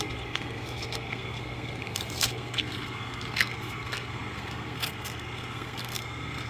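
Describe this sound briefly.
Vacuum cleaner running steadily.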